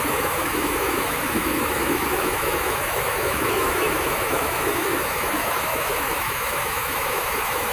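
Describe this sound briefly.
Steady rushing of river water spilling over a low weir.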